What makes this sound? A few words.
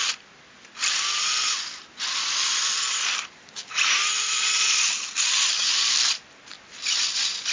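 RC truck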